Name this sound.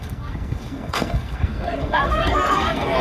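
softball bat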